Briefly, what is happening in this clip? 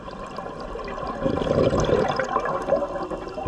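Scuba diver breathing through a regulator underwater.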